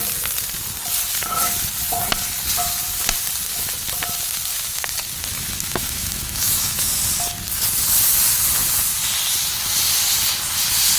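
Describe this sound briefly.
Food frying in a cast-iron skillet over a wood campfire.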